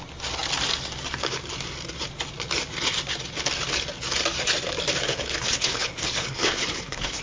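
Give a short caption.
Crepe paper rustling and crinkling as hands handle and press a strip of it against a paper rose: an irregular run of soft crackles.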